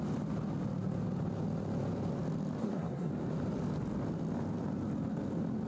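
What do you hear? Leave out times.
Motorcycle engine running steadily while riding among a group of other motorcycles, mixed with wind rushing over the microphone.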